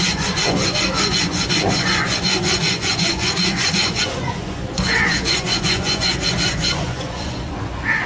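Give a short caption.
Small hand file rasping the face of a drill's carbon brush in quick, even back-and-forth strokes.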